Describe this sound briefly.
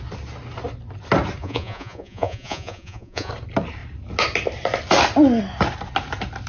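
Toy figure's plastic blister packaging being torn and crinkled open off its cardboard backing, with irregular sharp crackles and snaps.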